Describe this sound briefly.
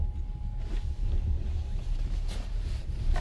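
Steady low rumble inside a passenger train sleeper carriage, with bedding rustling and a few light knocks as a berth is made up with sheets.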